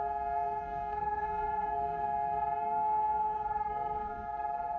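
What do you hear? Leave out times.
Israeli national mourning siren sounding one long, steady chord of several tones, held without any rise or fall.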